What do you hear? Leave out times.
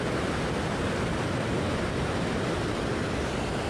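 Ocean surf washing over and breaking against sea rocks: a steady rushing wash of white water.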